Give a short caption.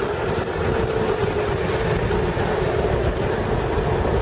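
1996 Acura NSX's 3.0-litre V6 engine driven hard from inside the cabin: its note climbs in pitch several times as the car accelerates and falls back as it slows for corners.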